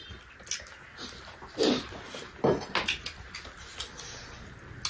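Eating by hand: chewing and wet lip smacks as rice and chicken gizzard are eaten, with a few sharp smacks about one and a half and two and a half seconds in, and fingers squishing rice on a banana leaf.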